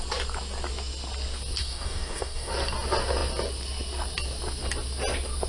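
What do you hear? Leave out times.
A person eating noodles with chopsticks: wet slurping and chewing, with chopsticks clicking against the bowl. A few louder slurps break through.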